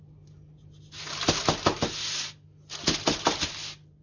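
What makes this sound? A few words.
parchment paper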